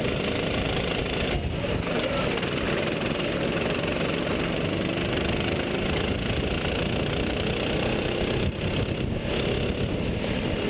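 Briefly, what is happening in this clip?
Kart engine running hard on track, heard on board, its revs rising and falling through the corners.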